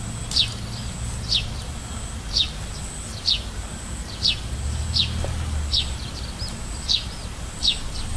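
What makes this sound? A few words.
knife, bird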